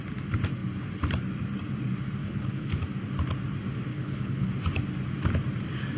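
Computer keyboard being typed on slowly: scattered, irregular keystrokes entering an ID number, over a faint steady low hum.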